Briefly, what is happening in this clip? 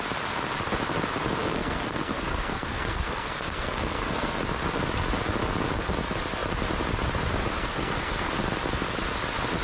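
Heavy monsoon rain, a steady downpour hissing on leaves and ground.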